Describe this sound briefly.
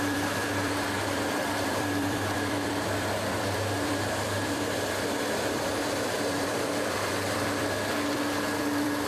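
Cleanvac RL600 rotating-brush carpet vacuum sweeper, with twin vacuum motors and a brush motor, running steadily: an even motor whir over a low hum.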